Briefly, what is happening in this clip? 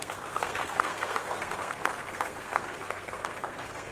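An audience applauding: many hands clapping, breaking out suddenly.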